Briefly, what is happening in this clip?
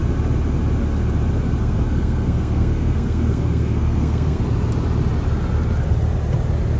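Porsche 996 Turbo's twin-turbo flat-six idling steadily, heard from inside the cabin.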